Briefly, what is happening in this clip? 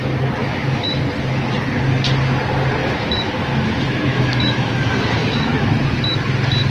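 Short high beeps from a Canon copier's touchscreen as on-screen keys are pressed, coming at irregular intervals, about eight in all.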